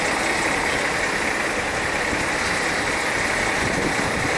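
A semi truck's diesel engine running steadily at idle, a continuous low rumble.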